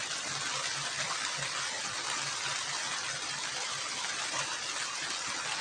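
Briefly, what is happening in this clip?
Heavy rain falling steadily on the shelter, heard from inside, a constant even hiss.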